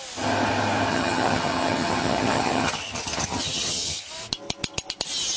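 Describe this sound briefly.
Metal fabrication sounds.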